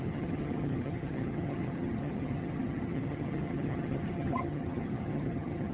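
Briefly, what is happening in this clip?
John Deere S770 combine harvesting corn with a 16-row corn head, heard from inside the cab: a steady low drone of engine and threshing under load.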